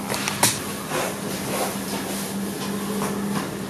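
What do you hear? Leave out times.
Soft yeast dough being handled on parchment paper as rounds are pressed and poked into rings: faint scattered taps and rustles over a steady low hum.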